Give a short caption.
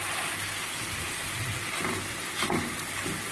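Sliced banana frying in fat in an aluminium pan, a steady sizzle, while a wooden spatula stirs and mashes the pieces, knocking against the pan in irregular sharp taps.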